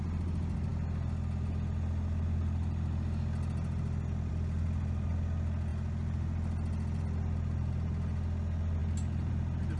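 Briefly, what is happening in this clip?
A boat's engine running steadily: a low, even hum that holds the same pitch and level throughout.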